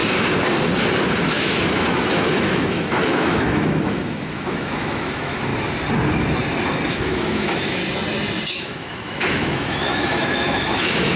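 Trucks rolling onto a ferry over its steel loading ramp: engines running under repeated metallic clanking and rattling of the ramp plates. A short hiss comes about seven and a half seconds in.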